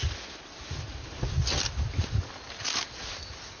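A freshly peeled strip of red cedar bark being bent by hand to crack the outer bark loose from the inner bark. There are two sharp cracks, a little under two seconds in and about three seconds in, over a low rumble of handling noise.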